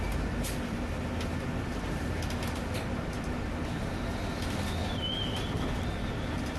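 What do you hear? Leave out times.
Cabin noise of a BYD electric bus under way: a steady low rumble and hum, with scattered clicks and rattles.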